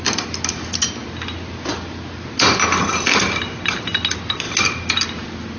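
Steel transfer case parts clinking as the clutch hub and gears are slid and seated onto the splined mainshaft: a series of sharp metal clinks, the loudest about two and a half and three and a half seconds in.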